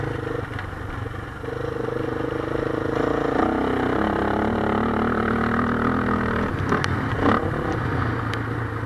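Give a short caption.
Motocross bike engine running under load.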